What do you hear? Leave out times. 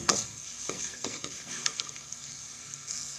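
Metal ladle stirring and scraping vegetables in a metal wok, knocking against the pan several times over a soft sizzle.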